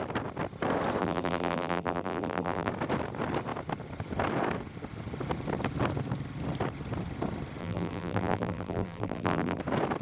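Wind buffeting the microphone while riding on a moving motorcycle, a loud, rough, fluttering rush with the motorcycle's travel noise under it.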